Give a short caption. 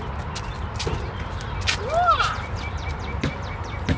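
Basketball bouncing on asphalt and striking a portable hoop's backboard and rim: sharp thuds at irregular intervals. Wind rumbles steadily on the microphone.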